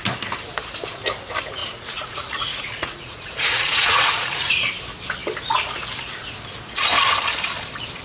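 Fish being scrubbed with salt by hand in metal bowls, with small scrapes and knocks against the metal. Water poured from a plastic basin splashes into a steel bowl twice, about halfway through and again near the end.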